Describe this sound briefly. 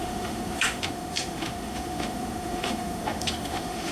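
Close-up eating sounds: chewing and crunching mouthfuls, with a spoon and chopsticks clicking against a glass bowl at irregular moments.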